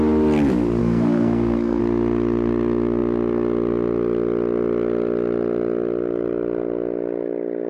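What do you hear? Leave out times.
Husqvarna 701 single-cylinder motorcycle with a Leo Vince exhaust, its dB killer removed, passing at speed.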